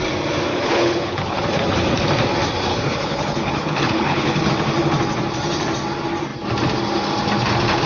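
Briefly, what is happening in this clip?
Electric drain-cleaning machine running steadily, its spiral cable turning and rattling inside a cast-iron drain pipe as it is fed in to clear a blockage.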